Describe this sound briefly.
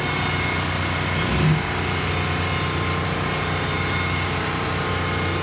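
Pickup truck engine running steadily.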